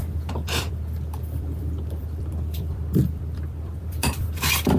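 A few soft, short scrapes and squelches of a spatula scooping whipped cream from a bowl and spreading it on a cake, the busiest and loudest near the end.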